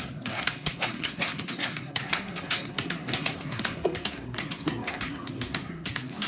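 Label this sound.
dog claws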